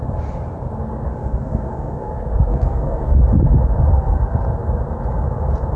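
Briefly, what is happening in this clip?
Outdoor field noise: a low steady rumble.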